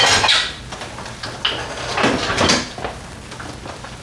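Dishes and utensils being handled on a kitchen counter: a burst of clatter and rustling at the start, then a few light knocks and clinks.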